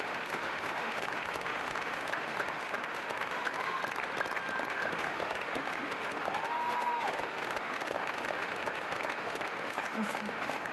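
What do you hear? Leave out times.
Large audience applauding steadily, with a few brief calls from the crowd rising above the clapping.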